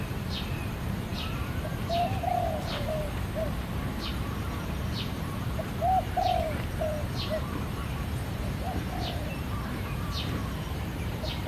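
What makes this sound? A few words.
dove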